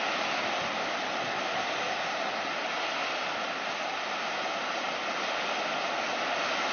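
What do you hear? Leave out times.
The Bocca Grande fumarole of the Solfatara crater venting sulphurous gas and steam: a steady, unbroken hiss of gas rushing from the vent.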